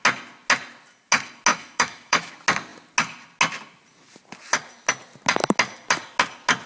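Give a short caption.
A hatchet chopping down the side of a wooden bow stave to rough it out.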